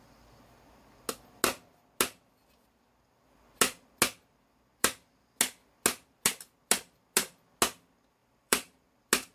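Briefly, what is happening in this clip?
Hammer striking a steel punch on an old wall fan's electric motor housing, knocking out the fasteners that hold the casing together. The blows are sharp metallic strikes in quick runs of three to eight.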